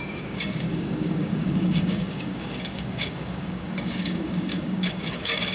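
Scattered light clicks and rattles of wood fuel pellets shifting against the stainless steel wall of a small Solo Stove as a hand pushes fatwood shavings down into them.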